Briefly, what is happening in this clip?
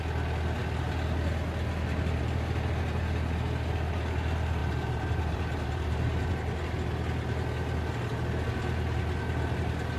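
The outrigger fishing boat's Mitsubishi 4DR5 four-cylinder diesel engine running steadily under way, a continuous loud drone.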